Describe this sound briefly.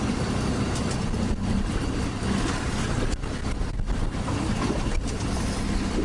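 Steady wind noise buffeting the microphone on a small open fishing boat, with a low steady drone underneath.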